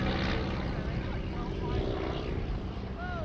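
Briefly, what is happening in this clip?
The Auster AOP.6's de Havilland Gipsy Major four-cylinder engine and propeller give a steady drone as the aircraft flies overhead. Wind rumbles on the microphone.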